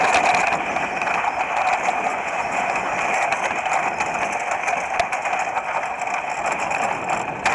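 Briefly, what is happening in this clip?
Skeleton sled's steel runners sliding over the ice track at speed: a loud, steady rushing scrape, with sharp knocks and clatters as the sled jolts through the curves.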